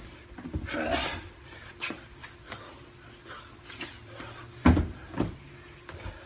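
Heavy thumps: one right at the start, then two about four and a half seconds in, half a second apart, with rustling and a few light knocks between them.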